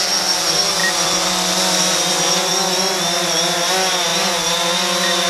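DJI Phantom 4 Pro quadcopter's motors and propellers whirring steadily in flight, the pitch wavering slightly as the motors adjust.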